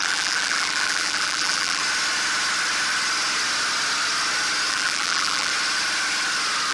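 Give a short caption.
P-51 Mustang's V-12 engine and propeller in cruising flight, heard from inside the cockpit as a loud, steady drone with airflow noise.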